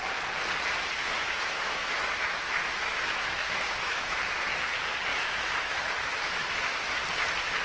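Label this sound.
applause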